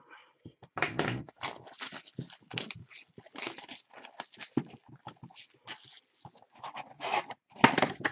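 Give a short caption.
Shrink-wrapped cardboard trading-card box being cut open and unwrapped by hand.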